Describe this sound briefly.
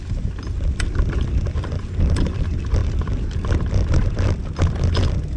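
Wind rumbling on the microphone, with scattered knocks and rattles from a folding bicycle being ridden over a rough track.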